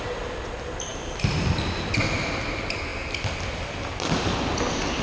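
Futsal ball being kicked and bouncing on an indoor court, about four sharp thuds that echo in the large hall, with sneakers squeaking on the floor between them.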